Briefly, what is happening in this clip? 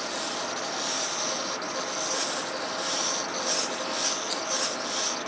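Small hobby servo motor whirring in many short spurts as its horn swings back and forth, following the tilt of an MPU6050 gyro and accelerometer board under Arduino control.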